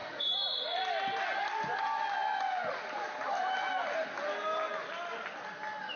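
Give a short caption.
Basketball bouncing on a gym floor while many voices shout and talk across a large hall.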